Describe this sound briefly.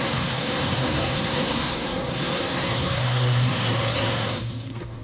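Cub Cadet 159cc single-cylinder mower engine running during the deck washout.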